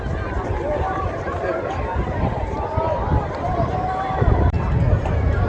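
Indistinct chatter of many voices talking at once, with a few low rumbles near the end.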